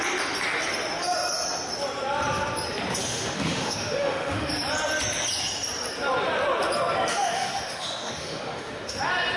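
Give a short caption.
Basketball bouncing on a hardwood gym floor during play, with players and coaches shouting and calling out in an echoing gymnasium.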